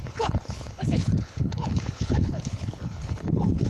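Footsteps crunching through thin snow at a walking pace, about two steps a second, with a few brief high vocal sounds over them.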